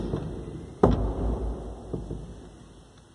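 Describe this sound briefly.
Metal push bar and latch hardware of a wooden double door being pushed and rattled, giving repeated clunks, knocks and thumps in about four bouts with quieter lulls between; the door stays shut.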